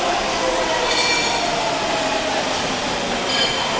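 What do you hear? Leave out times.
MARTA rapid-transit subway train pulling into the station.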